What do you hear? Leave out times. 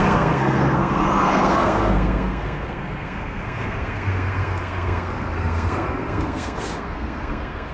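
A motor vehicle's engine runs close by amid street noise.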